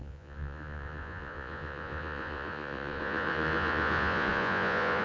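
AEC RT double-decker bus's diesel engine running as the bus passes close by, growing louder to a peak in the second half.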